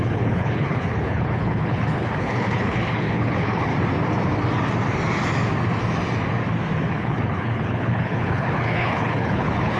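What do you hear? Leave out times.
Steady low rumble of vehicle engine noise with a constant hum, like an engine running nearby.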